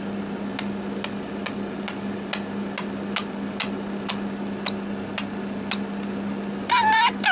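Budgerigar making a run of sharp clicks, about two a second, then two short warbling chirps near the end.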